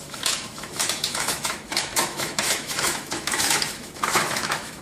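Paper envelope being torn and pulled open by hand: irregular crackling and rustling of paper.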